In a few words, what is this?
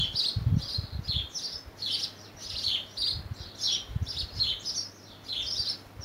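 bird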